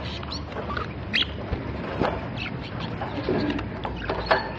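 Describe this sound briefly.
Budgerigars chirping in short, scattered calls.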